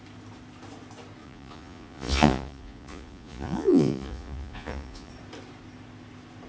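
A loud thump about two seconds in, then a single short bowed violin note whose pitch slides up and back down, over a steady low hum.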